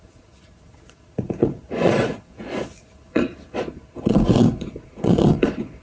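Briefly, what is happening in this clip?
Hand chisel cutting into hard Japanese zelkova wood.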